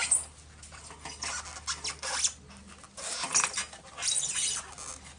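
Front wheel of a Honda CB750 being worked free of the forks by gloved hands: irregular scraping and rubbing of tyre and metal parts in several uneven spells.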